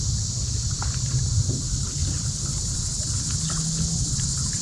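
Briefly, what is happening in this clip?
Steady high-pitched chorus of evening insects over a low rumble.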